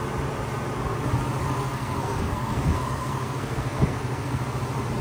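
Twin Honda 225 outboard motors running steadily at cruising speed, a constant low engine drone under a broad rushing noise.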